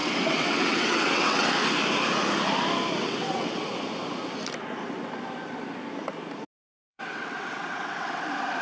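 Steady outdoor background noise with a few faint clicks. It drops out to silence for about half a second near the end.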